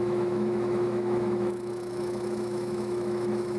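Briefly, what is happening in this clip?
Belt and disc sander running with a steady hum alongside a dust-extraction blower, while a balsa wood block is pressed against the sanding disc. Each pass of the wood on the disc adds a high scratchy sanding sound that starts and stops repeatedly.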